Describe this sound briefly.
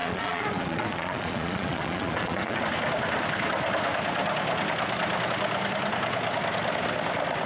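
Tracked forestry harvester (Woody WH40 combination harvester-yarder) running its diesel engine and hydraulics as its harvester head works logs.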